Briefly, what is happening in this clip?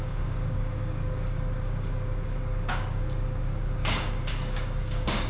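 Truck-mounted crane's diesel engine running steadily, heard from inside the operator's cab, with scattered sharp clicks and knocks.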